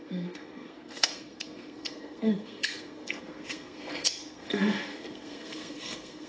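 Close-miked eating mouth sounds: wet lip smacks and sucking clicks as greasy fingers are licked clean, about eight sharp clicks spread through, then a paper napkin rustling briefly near the end.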